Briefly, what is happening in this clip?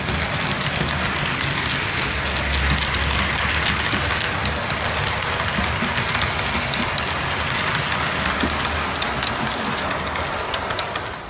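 Hornby OO gauge model HST train running along the layout track, its wheels rolling on the rails with a faint clickety-clack over the joints and a motor whirr.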